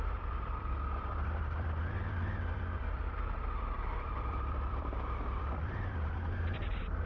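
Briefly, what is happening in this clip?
Adventure motorcycle running steadily at low road speed on a wet, rough road. Its engine note is mixed with a constant low rumble of wind on the rider-mounted camera's microphone.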